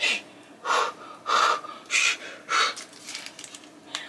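A woman's breathy exhalations or gasps, five short puffs of breath a little under two a second, with no voiced speech.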